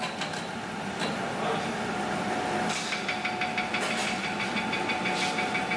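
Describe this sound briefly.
Manual knee milling machine slot-milling galvanised steel pipe with a 6 mm four-flute high-speed-steel end mill, taking a full-depth cut in a single pass: a steady motor whine under the rhythmic sound of the cutter in the steel.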